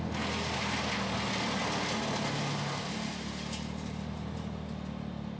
Sound effects > Other mechanisms, engines, machines
A branch being fed through a wood muncher after tree felling. Recorded on phone.